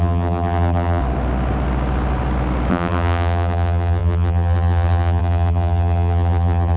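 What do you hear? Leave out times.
Paramotor engine and propeller running at steady throttle, heard close up from the pilot's harness, with rushing wind noise on the microphone swelling a few times.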